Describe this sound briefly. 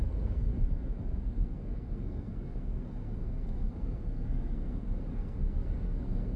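Car driving on an open road, heard from inside the cabin: a steady low rumble of engine and tyre noise.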